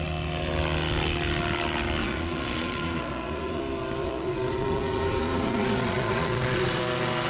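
SAB Goblin 700 radio-controlled helicopter flying, its motor and rotor blades making a steady whine. The pitch dips a little before the middle and rises again as it manoeuvres.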